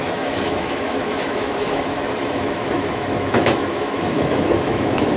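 JR 185 series electric train running, heard from inside the driver's cab: a steady running noise with a few sharp clicks, the loudest about three and a half seconds in.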